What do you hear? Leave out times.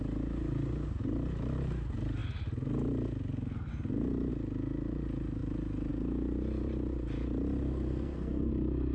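Dirt bike engine running on a rocky trail, with clatter from the bike over rough ground.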